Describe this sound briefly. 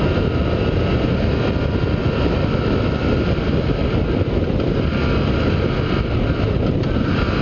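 Motorcycle engine running under way, recorded from an onboard camera, under a dense steady rush of wind and road noise.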